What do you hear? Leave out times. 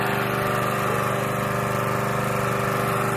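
Portable generator's small engine running steadily at a constant speed, with an even, unchanging drone.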